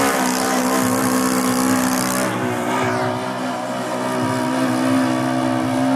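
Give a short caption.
Mojo 60 radio-controlled model airplane's engine and propeller droning in flight.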